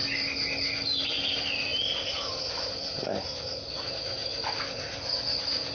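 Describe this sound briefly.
Steady high trill of crickets.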